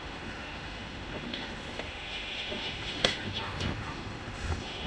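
Birds chirping in the background over steady outdoor noise, with a short knock just after the start and one sharp click about three seconds in.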